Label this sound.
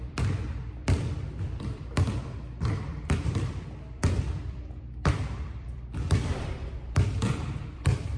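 basketball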